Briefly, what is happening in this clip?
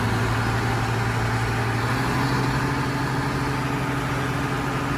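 Komatsu D20P bulldozer's diesel engine revving up and down repeatedly as the dozer works.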